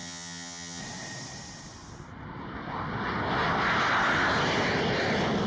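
F-16 jet engine running on the ramp with a steady high hiss. About two seconds in, this gives way to an F-16 jet passing overhead, growing louder to a peak a little past the middle and then starting to fade.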